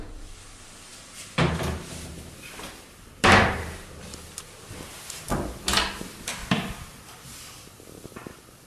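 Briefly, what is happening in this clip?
Doors being shut and handled.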